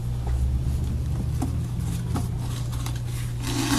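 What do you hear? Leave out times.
Steady low hum with scattered small clicks and taps.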